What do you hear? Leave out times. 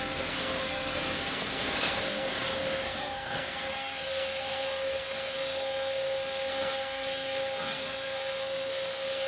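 Autec Evolution soft-cloth car wash at work: rotating cloth brushes rubbing and slapping over a car amid water spray, with a steady machine whine underneath.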